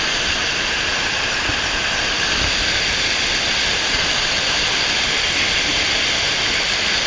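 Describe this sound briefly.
Shallow creek water running over rocks and small riffles: a steady rush.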